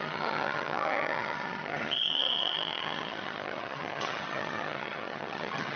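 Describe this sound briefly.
A futsal ball being kicked and bouncing on the court, with repeated sharp thuds, under a steady mix of players' and spectators' shouts and chatter in a large hall.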